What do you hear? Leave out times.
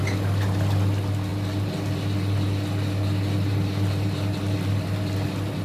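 Vintage Hoover 1321A single-tub washing machine switched on and running its pulsator: a steady low electric motor hum over hot soapy water churning and sloshing in the tub.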